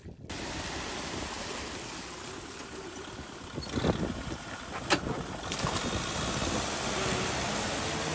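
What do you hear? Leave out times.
Tractor engine running as it pulls a rotary tiller through a flooded rice paddy, churning water and mud, with wind buffeting the microphone and irregular thuds throughout.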